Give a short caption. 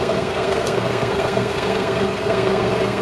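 John Deere crawler loader's engine idling steadily.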